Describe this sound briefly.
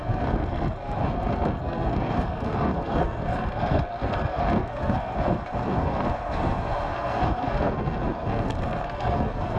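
Wind rushing over a handlebar-mounted action camera's microphone on a moving bicycle, mixed with tyre and road noise. The noise is loud and continuous.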